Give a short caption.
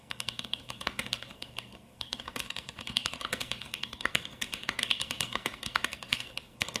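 Continuous typing on a Primus75 mechanical keyboard with lubed Holy Boba tactile franken switches, an aluminium plate with gaskets and GMK ABS keycaps.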